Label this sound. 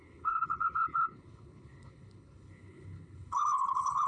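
zebra dove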